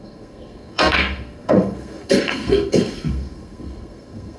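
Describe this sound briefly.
Spectators coughing.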